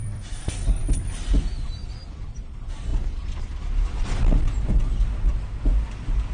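Inside the cab of a moving Ashok Leyland 1613 diesel truck: a steady low engine drone with the cab rattling and creaking over the road. An oncoming bus rushes past close alongside about three to four seconds in.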